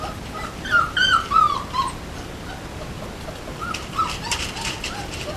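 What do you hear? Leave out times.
Young puppies whimpering in short, high squeaks.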